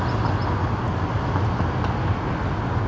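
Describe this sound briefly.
Airbus A319 jet engines at idle thrust while taxiing, heard from a distance as a steady low rumble.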